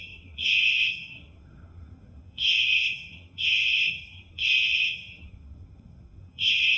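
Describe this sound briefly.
School fire alarm horn sounding the temporal-three evacuation pattern.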